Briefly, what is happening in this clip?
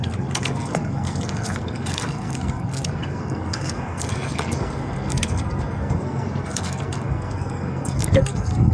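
Water trickling and dripping with small splashes, heard as a fishing handline is hauled hand over hand into a small boat, over a steady low rumble of wind and sea.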